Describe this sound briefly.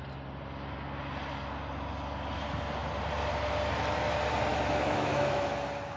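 Semi trucks driving past on a highway.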